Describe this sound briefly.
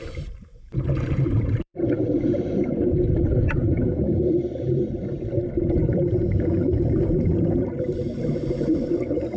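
Scuba diver's regulator breathing heard underwater.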